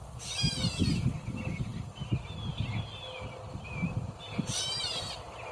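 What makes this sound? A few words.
catbird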